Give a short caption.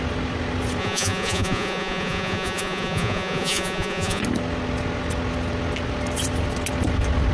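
Scattered clicks and taps of hands handling masking tape and cut plastic LED strip pieces on a workbench.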